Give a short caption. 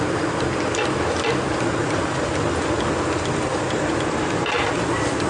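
Wooden spatula stirring thick butter chicken gravy in a non-stick pan, with about five sharp knocks of the spatula against the pan.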